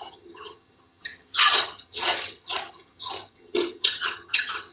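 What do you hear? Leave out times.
Potato chips being bitten and chewed: a run of crisp crunches and crackles.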